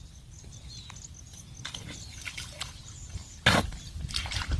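Feet stepping through soft, wet mud: scattered small squelches and clicks, with one louder squelch a little past halfway.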